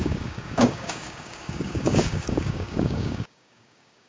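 A scuffle against a car: handling noise and several sharp knocks of bodies and hands against the car door and body. It cuts off suddenly near the end.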